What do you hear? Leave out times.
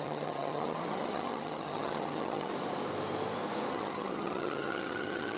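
2007 Mack CHN613 truck's diesel engine idling.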